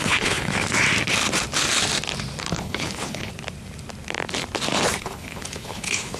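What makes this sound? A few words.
clothing rustle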